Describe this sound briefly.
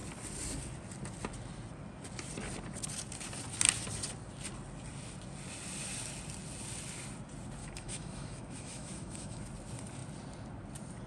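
Paper instruction-sheet pages being turned and handled: rustling sweeps of paper.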